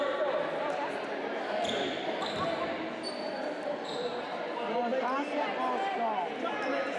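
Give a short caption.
Basketball game in a gym: a basketball bouncing on a hardwood court amid overlapping voices of players and spectators calling out, echoing in the large hall.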